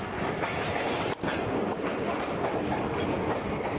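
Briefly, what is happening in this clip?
Tezgam Express passenger coaches running along the track: a steady rumble of wheels on rails with a continual clickety-clack over the rail joints, heard from the side of a moving coach.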